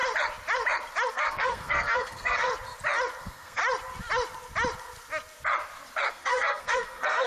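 A dog barking in a rapid, even series of short yaps, about three a second.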